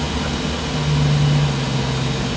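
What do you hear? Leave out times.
3D printer's NEMA 23 stepper motors driving high-helix Igus lead screws (50 mm lead) as the print head moves, making a steady motor whine.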